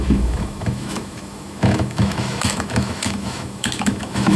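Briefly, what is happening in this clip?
Keys clicking as someone types on the keyboard of a white polycarbonate MacBook (mid-2010, A1342), in a few short irregular runs of keystrokes.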